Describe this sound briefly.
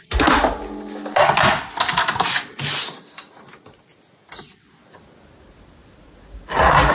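Black card stock being handled and set on a sliding paper trimmer, with a few sharp clicks and knocks.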